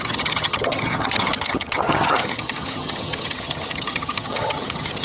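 Aerosol spray can of green primer hissing steadily as it is swept over the miniatures, mixed with sharp crackling and rustling noise. The hiss cuts off right at the end.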